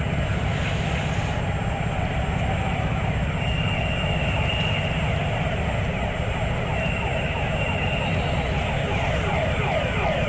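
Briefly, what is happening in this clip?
Traffic held at a crossing: a steady rumble of waiting car engines.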